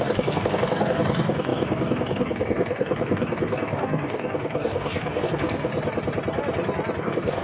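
An engine idling close by, a steady fast throb that keeps on without a break.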